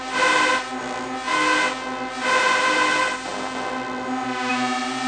micro Elektrosluch 3+
Festival Bien urbain
Jérome Fino & Somaticae
Besançon, France